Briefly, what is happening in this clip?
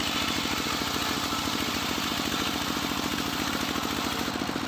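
Homemade engine-driven circular sawmill running steadily while its blade saws a cempaka log into boards.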